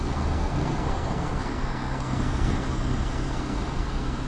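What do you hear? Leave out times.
Mondial SMX 125i supermoto's 125 cc single-cylinder engine running steadily under way, over a steady rushing noise.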